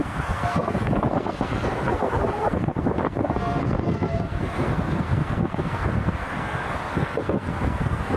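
Wind buffeting the microphone: a steady low rumble with crackling throughout and a few short faint squeaks.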